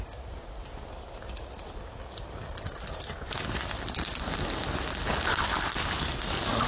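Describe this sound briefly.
A twig-and-brush kindling fire catching and burning, crackling and popping irregularly.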